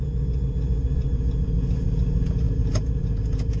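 Supercharged 5.7 Hemi V8 running at low speed, heard from inside the pickup's cab as a steady low rumble.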